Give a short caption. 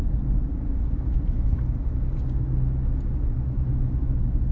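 A car being driven: a steady low rumble of engine and tyre noise, with a few faint clicks.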